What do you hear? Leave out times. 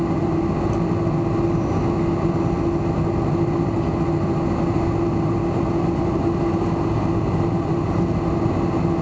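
Jet airliner's engines at taxi power heard inside the passenger cabin: a steady hum with one constant tone over a low rumble, unchanging throughout.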